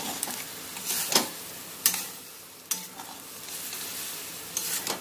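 Flat metal spatula stirring and scraping wet rice and potatoes in a metal kadai, with a few sharp clinks against the pan over a sizzle from the water just added.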